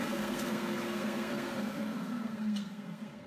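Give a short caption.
Grizzly G0710 1 HP wall-mount dust collector's blower switched on for a test run, unmounted with its inlet and outlet open.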